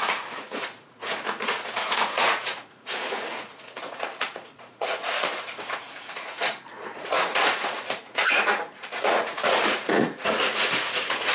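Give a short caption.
Kershaw Blur folding knife slicing packing tape along the seam of a styrofoam shipping box, with irregular scraping and crunching of the foam as the box is worked open.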